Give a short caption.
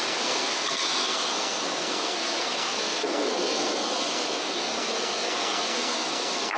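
Steady hiss of falling rain.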